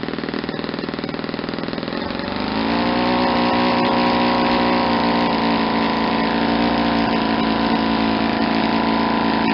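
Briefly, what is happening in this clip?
Rebuilt Saito 50 four-stroke glow model engine running on a test stand, spinning an 11x7 propeller. It is set very rich for running in a new piston ring and has a rich, blubbering note.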